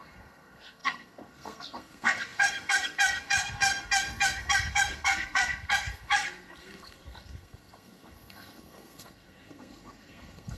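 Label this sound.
duck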